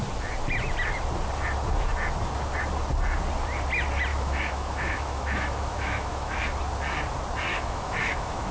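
Waterfowl calling in a run of short calls, about two a second, growing louder in the second half and stopping about a second before the end, over a low steady rumble.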